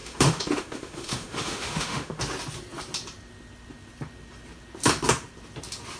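A mystery box being handled and opened by hand: light rustling, scraping and small clicks of the packaging, with a sharper knock under half a second in and another about five seconds in.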